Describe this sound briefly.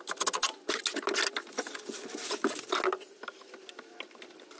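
Irregular clattering and rattling of wooden frame pieces and metal hardware being handled and fitted, in short bursts with pauses between.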